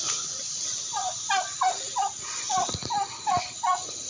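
A quick run of about eight short animal calls, each bending in pitch, a few tenths of a second apart, with a couple of sharp knocks among them.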